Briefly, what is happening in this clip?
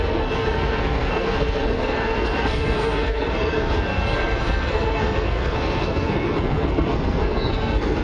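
Autorack freight cars of a long freight train rolling steadily past close by: a continuous rumble and rattle of steel wheels on rail, with a few thin steady whining tones over it.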